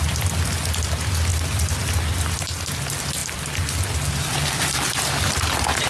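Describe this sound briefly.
Steady rain falling, with many sharp drop ticks close by.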